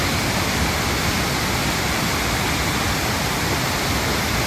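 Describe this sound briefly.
Monsoon-swollen waterfall in full flood, a torrent of white water pouring over a rock face with a steady rushing roar.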